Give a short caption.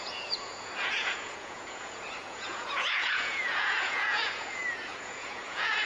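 Several wild birds calling in a natural soundscape: irregular short chirps and whistles, some sliding down in pitch, with a few louder bursts scattered through, over a faint steady high hiss.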